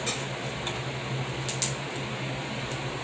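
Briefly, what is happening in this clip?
Snow crab legs being picked apart and eaten: a few short, sharp clicks of shell and fingers.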